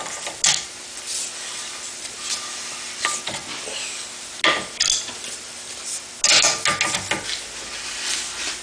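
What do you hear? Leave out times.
Adjustable wrench clicking and scraping against the brass cap of a chemical pump held in a vise, as the cap is worked tight.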